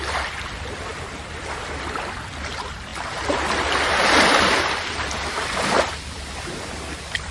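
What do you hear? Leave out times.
Ocean waves washing in and drawing back in slow swells.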